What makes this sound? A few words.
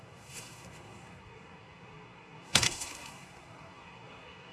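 thud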